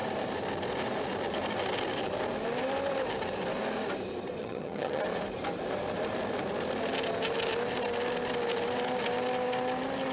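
BMW 325i rally car's straight-six engine running hard under load, heard from inside the cabin. The revs dip briefly about three and a half seconds in and then climb steadily again, over a steady rush of road noise.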